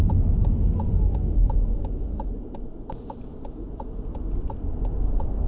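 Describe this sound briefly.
A car driving on a road: steady low tyre-and-engine rumble.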